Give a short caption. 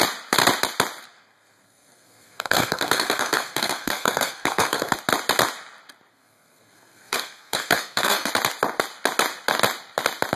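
Strings of Cutting Edge ladyfinger firecrackers going off, each a rapid, uneven run of small sharp bangs.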